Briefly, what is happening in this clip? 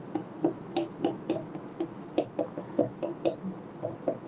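Chalk tapped against a blackboard to stipple dots.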